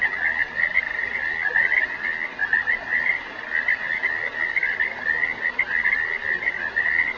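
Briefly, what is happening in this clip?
A steady chorus of calling animals: rapid trilled calls packed closely together at one fairly high pitch, going on without a break.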